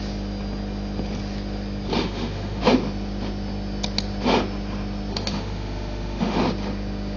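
A few scattered clicks and soft knocks at a computer, the slide being advanced, over a steady low hum.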